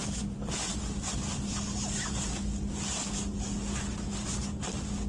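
Rustling and swishing of a padded playard mattress pad being handled and pressed down into a bassinet, in irregular strokes, the loudest about three seconds in and near the end. A faint steady low hum runs underneath.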